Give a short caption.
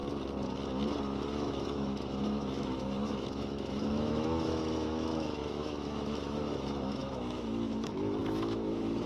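Dirt bike engine running over a rocky trail, its pitch rising and falling constantly as the throttle is opened and closed.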